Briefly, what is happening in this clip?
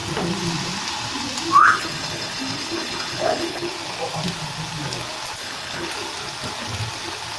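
Sliced onions sizzling in hot oil in a steel pot while a steel spoon stirs them, clinking and scraping against the pot.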